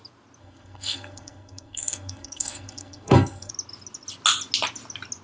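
Pump spray bottle of leave-in conditioner spritzed in three short hisses, followed by a sharp knock about halfway through and a couple of lighter knocks as the bottle is handled.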